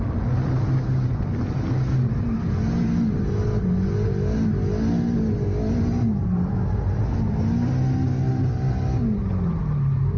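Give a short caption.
Nissan S13's turbocharged SR20DET four-cylinder heard from inside the cabin, revved hard through a drift run, its pitch climbing and dropping again and again.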